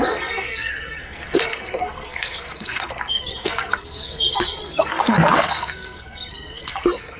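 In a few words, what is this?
fish splashing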